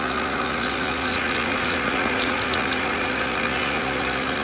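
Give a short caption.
Aquarium pump humming steadily.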